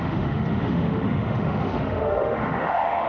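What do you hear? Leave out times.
Jet fighter taking off: a Blue Angels F/A-18 Hornet's twin jet engines at takeoff power as it lifts off and climbs away, loud and continuous.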